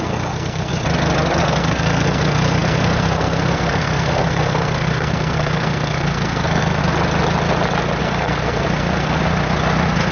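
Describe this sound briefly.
Engines running steadily, the sound stepping abruptly in level a few times where the footage cuts.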